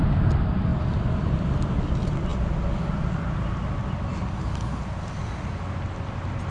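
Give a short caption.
Steady low rumble of highway traffic crossing the bridge overhead, with a few faint clicks from handling the fish and rod.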